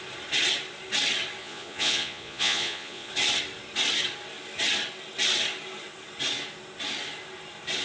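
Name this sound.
steam locomotive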